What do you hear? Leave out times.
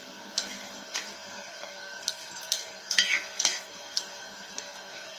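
Irregular light clicks and scrapes of plastic forks on plates as noodles are eaten.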